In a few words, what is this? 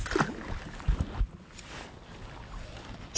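fish splash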